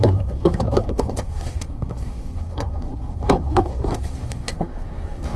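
Scattered light clicks and small rattles of hands working at a truck's glove box, with small screws coming out of the dash and the glove box liner being handled, over a low steady hum.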